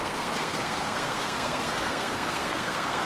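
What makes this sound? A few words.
waterfall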